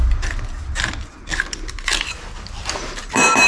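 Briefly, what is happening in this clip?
Metal tools and copper pipe fittings clinking and knocking as they are handled.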